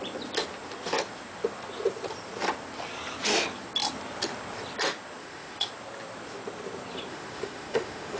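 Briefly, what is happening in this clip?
Razor knife scraping and picking leftover glue out of the lock hole in a wood-paneled door: irregular sharp clicks and short scrapes.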